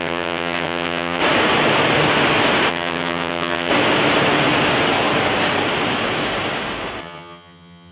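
A steady, loud rushing hiss that fades away about six and a half to seven and a half seconds in.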